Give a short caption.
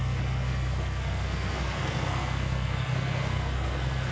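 JR Shikoku 2000 series diesel railcar's engines running with a steady low drone.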